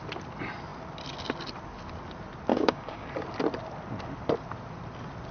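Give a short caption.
Scattered clicks and knocks over a steady low rumble as a live, struggling mud crab is handled, with no string to tie its claws.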